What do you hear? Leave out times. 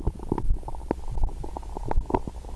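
A person's stomach gurgling and rumbling while digesting a meal, heard close up through a stethoscope microphone pressed to the belly.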